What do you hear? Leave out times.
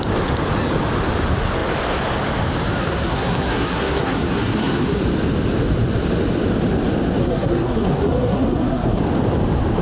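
Ocean surf breaking and whitewater washing up the shore in a steady rush, with wind buffeting the microphone.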